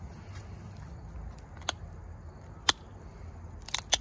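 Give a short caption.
Pressure flaking a flint point with a copper-tipped pressure flaker.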